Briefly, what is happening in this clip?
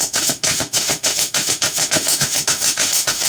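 A deck of tarot cards being shuffled by hand.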